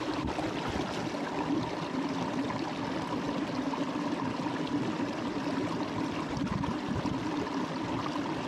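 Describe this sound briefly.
Small hill stream trickling steadily over stones, with a water bottle being dipped into it and filled.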